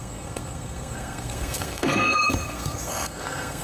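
A sharp metallic clank about halfway through, ringing briefly at a few clear pitches before fading after about a second, with a faint click before it.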